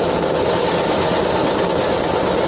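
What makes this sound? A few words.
machinery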